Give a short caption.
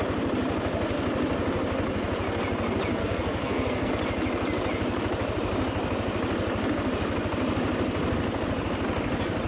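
Motor scooter riding down a steep village road: a steady engine note with fast, even firing pulses under constant wind and road noise.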